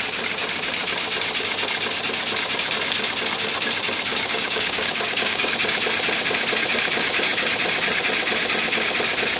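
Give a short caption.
Small live-steam model engine running with a rapid, even beat over a steady hiss of steam.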